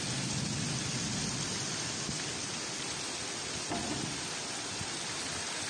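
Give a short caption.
Heavy tropical downpour hissing steadily on the jungle.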